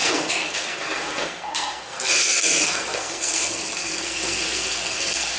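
A plastic spice packet crinkling as powder is shaken from it into a small glass spice jar, with a few faint clicks of glass. The rustle swells most strongly a little past halfway through.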